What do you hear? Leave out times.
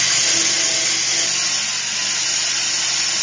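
Hand-held angle grinder grinding the steel teeth of a differential pinion gear.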